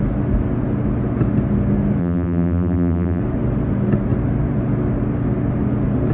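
Steady low background hum with a few faint steady tones, and a couple of faint ticks near the end.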